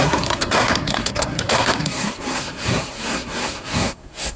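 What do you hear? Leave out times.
Leatherworking sounds: a run of sharp taps and knocks.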